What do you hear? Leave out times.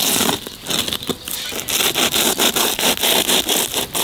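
A long knife sawing through the thin flatbread crust of a shah pilaf, a dense, crisp crackling crunch.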